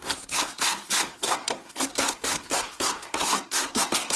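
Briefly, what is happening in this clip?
Old floor mat and its backing padding being torn and dragged up off a rusted car floor pan.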